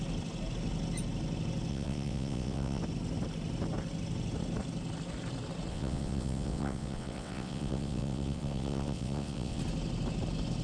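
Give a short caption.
Fishing boat's engine running steadily at cruising speed, a constant low hum, with the rushing wash of its foaming wake.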